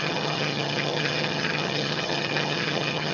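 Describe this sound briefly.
HVAC rotary vacuum pump running steadily with an even motor hum while it evacuates the refrigerant lines, the micron gauge falling below 200 microns toward a deep vacuum.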